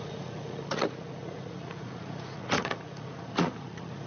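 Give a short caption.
Car engine idling steadily with a low, even hum.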